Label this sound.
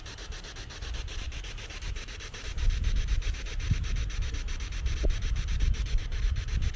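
microphone noise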